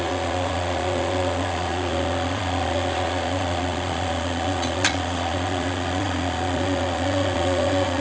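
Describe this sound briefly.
Gehl Avantage mini loader with a trencher attachment running steadily.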